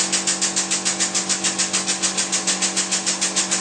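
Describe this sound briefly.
Power unit of a 50-ton hydraulic press running steadily as the ram slowly presses down under load. It is an even hum with a hissing whine on top and a fast, regular pulsing throughout.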